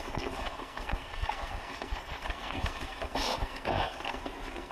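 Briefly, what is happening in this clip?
Raleigh Ascent mountain bike riding over a stony, rutted dirt road: tyres crunching, with frequent irregular knocks and rattles as the bike jolts over bumps and stones.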